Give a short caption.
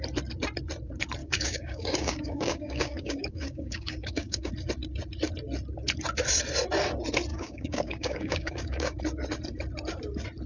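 Close-miked eating of panipuri topped with green chillies: a steady run of crunching and chewing of the crisp puri shells, with wet sounds as the puris are dipped in the spiced water and taken in.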